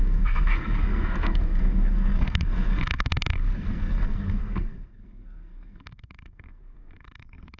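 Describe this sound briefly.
Traffic on a rain-flooded street, water sloshing under passing wheels over a low rumble.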